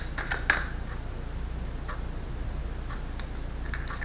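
A deck of tarot cards being shuffled by hand: a quick run of card clicks in the first second, then a few fainter clicks, over a steady low hum.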